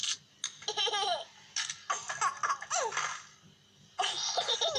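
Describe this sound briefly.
Babies laughing and babbling, played back from a TV commercial through a small phone or screen speaker.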